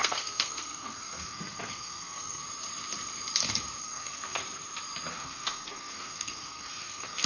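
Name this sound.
insects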